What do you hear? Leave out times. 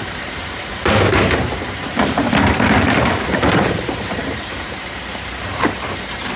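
Rear-loader garbage truck's bin lifter at work over the truck's steady running engine.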